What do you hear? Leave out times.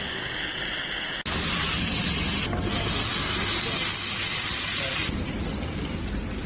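Food sizzling: vegetables stir-fried in a hot wok.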